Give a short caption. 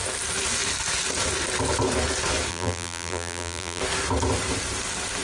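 Egg and chopped vegetables sizzling in hot oil in a frying pan.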